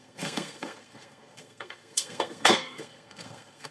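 Things being handled on a desk: a few irregular knocks and rustles, loudest about two and a half seconds in.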